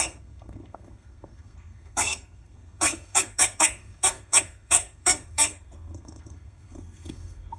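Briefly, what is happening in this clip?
Female gray squirrel in heat giving short, harsh barking calls in bouts: four quick ones, a single one, a fast run of about nine.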